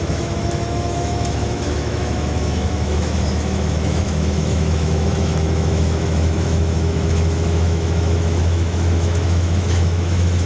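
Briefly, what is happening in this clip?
Volvo B12BLEA articulated bus's diesel engine and driveline heard from inside the cabin, pulling with a deep drone and a whine that climbs and falls in pitch as it goes through the gears.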